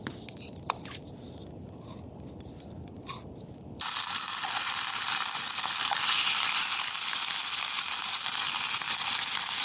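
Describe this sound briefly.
Diced hash frying in oil in a small camp frying pan.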